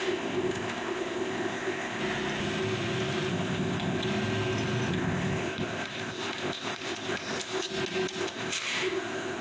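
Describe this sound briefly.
Stick (shielded metal arc) welding on steel: the electrode's arc crackling and spitting continuously, over a steady hum. There are a few short stretches of sharper hiss.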